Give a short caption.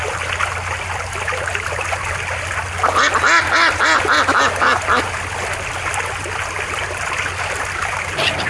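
Ducks quacking over a steady background hiss.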